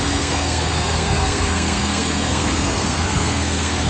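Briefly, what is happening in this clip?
LaserWash M5 touchless car wash blasting high-pressure water jets over a car.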